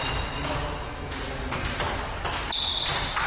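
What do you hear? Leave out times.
Table tennis rally.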